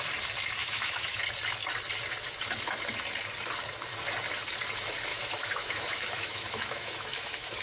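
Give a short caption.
Fish pieces shallow-frying in hot oil in a pan.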